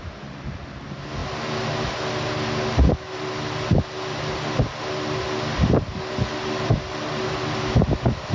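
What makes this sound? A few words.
electric fan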